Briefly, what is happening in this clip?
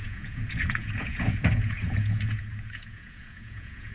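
A tow vehicle's engine running steadily with a low hum, with many short clicks and rattles from the boat trailer as it is reversed down a launching ramp.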